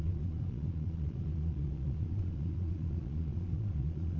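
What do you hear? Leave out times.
Cabin noise inside a Boeing 777 on final approach: a steady low rumble of engines and rushing air, heard from a window seat over the wing.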